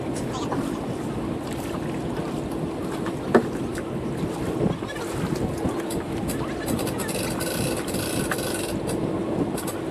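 A boat engine idling with a steady low hum, faint indistinct voices around it, and one sharp knock about three seconds in.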